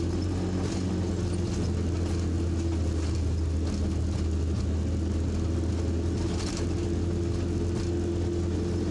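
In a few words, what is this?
UTV engine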